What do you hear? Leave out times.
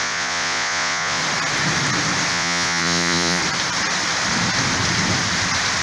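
Heavy thunderstorm downpour, rain pouring steadily.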